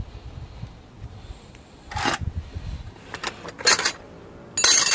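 Loose steel wheel bolts clinking together as they are handled: a few short clinks, then a louder jingling rattle near the end.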